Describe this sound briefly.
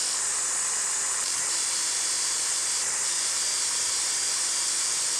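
High-speed power tool running steadily with a high whine and hiss.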